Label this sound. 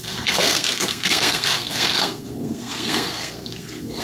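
person moving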